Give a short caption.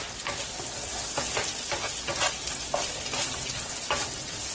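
Diced potatoes and onion frying in oil in a nonstick frying pan with a steady sizzle, while a wooden spoon stirs them, tapping and scraping against the pan at irregular intervals.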